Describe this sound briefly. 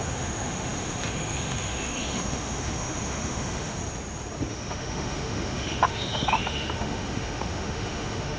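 Tropical forest ambience.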